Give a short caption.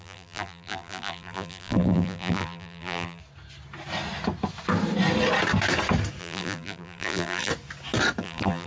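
Wooden boards being handled and worked: scattered knocks and bumps of wood.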